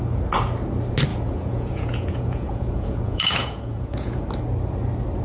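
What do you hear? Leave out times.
Latte poured from a bottle over ice into a plastic cup, with scattered sharp clicks and knocks of ice and a metal straw against the cup.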